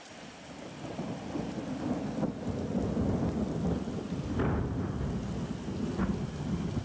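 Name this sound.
thunderstorm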